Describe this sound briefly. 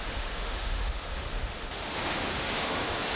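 Ocean surf breaking and washing in at the shoreline.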